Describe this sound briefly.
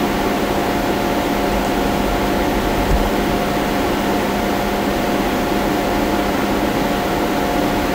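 Gaming PC under full load, its RTX 3080 Founders Edition graphics card fans locked at 70% for an overclock along with the rest of the system's cooling: a faint, steady fan hiss with a low, even hum.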